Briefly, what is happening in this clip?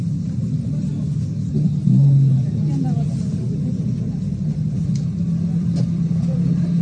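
A loud steady rush of water noise, the roar of floodwater around a car swept along at night, with voices heard over it.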